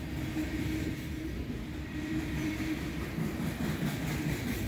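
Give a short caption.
Freight train cars (tank cars and covered hoppers) rolling past at close range: a steady, loud rumble and clatter of steel wheels on rail, with a steady ringing tone running over it.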